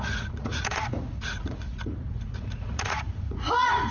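Martial arts form practice: a few short, sharp hissing bursts about a second in and again about three seconds in, then a loud voice rising and falling in pitch near the end, the loudest sound.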